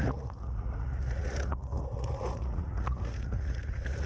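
Wind buffeting the microphone and sea spray hitting the camera aboard an RNLI D-class inflatable lifeboat running fast through rough water. Sharp slaps come about one and a half seconds in and again about three seconds in.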